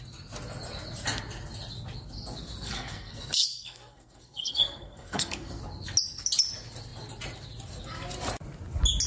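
Fischer's lovebird chirping and chattering: a run of short, sharp chirps and scratchy clicks over a steady low rumble.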